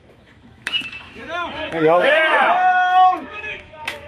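A metal baseball bat pings off a pitch about a second in, a sharp crack with a brief ring. Spectators then shout and yell, loudest in the middle.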